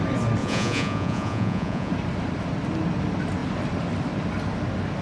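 Steady low rumble of restaurant background noise, with a brief light clatter about a second in.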